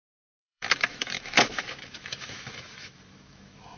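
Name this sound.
plastic container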